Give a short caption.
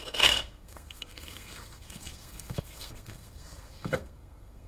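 Clicks, scrapes and light metallic taps from handling the rusty chassis of a 1920s Bing live-steam toy locomotive.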